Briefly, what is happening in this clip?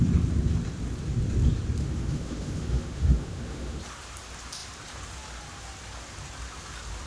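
Thunder from a close storm rumbling and slowly dying away over steady falling rain.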